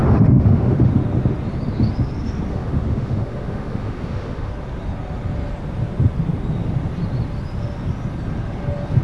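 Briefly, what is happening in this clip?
A close lightning strike on a wind turbine blade: a sudden sharp crack.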